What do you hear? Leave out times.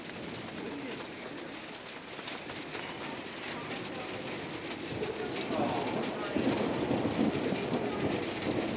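Thunderstorm noise.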